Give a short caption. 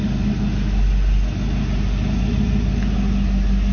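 A car engine idling steadily.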